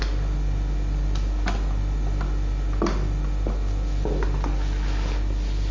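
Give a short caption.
Marinade-coated potato slices being laid by hand onto a round metal baking tray: scattered soft taps and clicks on the metal.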